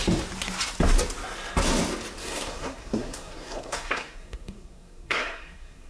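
A run of irregular knocks and thuds with rustling between them, the loudest about a second in, then sparser hits near the end.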